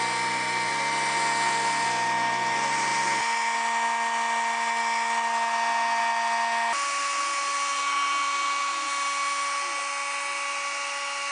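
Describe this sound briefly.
AEG electric hair dryer running, its motor whining steadily over a rush of blown air.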